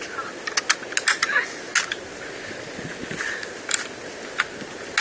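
A string of irregular, light, sharp clicks and taps, about ten in all, the sharpest a little over a second in and again at two seconds.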